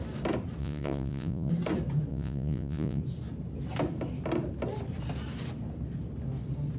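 White athletic tape being pulled off the roll and torn while an ankle is taped, heard as a series of short, irregular rasps and crackles.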